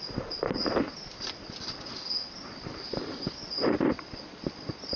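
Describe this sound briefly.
A cricket keeps up a steady high trill, over a few scattered scrapes and rustles from a savannah monitor lizard crawling over dry soil and wood.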